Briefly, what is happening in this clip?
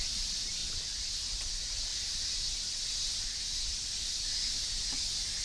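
Summer cicada chorus: a steady, loud, high-pitched drone from the surrounding forest.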